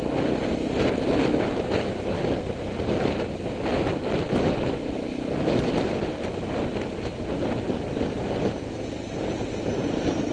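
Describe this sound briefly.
Motorcycle engine running at road speed, its drone wavering up and down.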